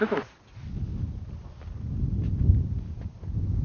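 Low, uneven rumble of wind buffeting the microphone, with a few faint footsteps on rock.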